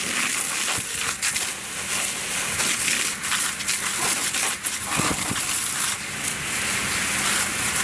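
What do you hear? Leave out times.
Fire-hose water jets hissing steadily onto the burning wreck of a tractor and hay baler, with many small crackles as the water hits the hot, smouldering metal and hay.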